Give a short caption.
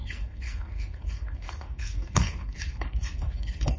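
A Yorkshire terrier chewing a piece of fruit, with quick, irregular small clicks and smacks of its mouth.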